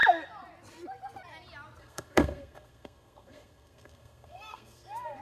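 Children shouting and talking during a wiffle ball game, with one sharp, loud knock about two seconds in from the plastic wiffle ball in play.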